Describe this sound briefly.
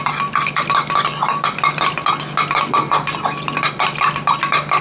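Small metal whisk stirring a watery liquid in a stainless steel bowl and striking the bowl's sides with fast, even clinks that ring.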